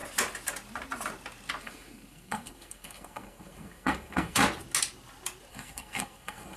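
Mostly quiet, with faint scattered clicks and light knocks from the plastic case of a Tascam 414 Mk2 cassette portastudio as its top panel is handled and lifted off the chassis. A short cluster of louder knocks comes about four seconds in.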